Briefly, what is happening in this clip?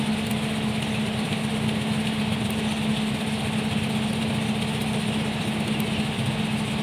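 Kubota tractor diesel engine idling steadily.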